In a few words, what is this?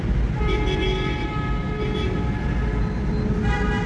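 vehicle horn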